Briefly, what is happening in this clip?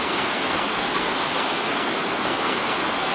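Whitewater rapids rushing steadily over boulders, a constant loud roar of churning river water.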